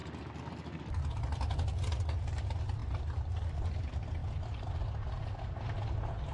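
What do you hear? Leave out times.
Drag car with a ProCharged Hemi engine, heard from inside the car as it rolls along: wind and road noise.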